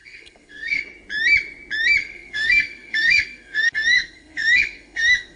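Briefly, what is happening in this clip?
Weka calling.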